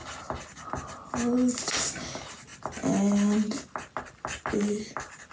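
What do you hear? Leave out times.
Pencil writing on paper.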